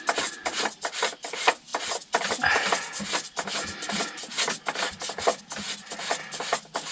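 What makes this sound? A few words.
hands rubbing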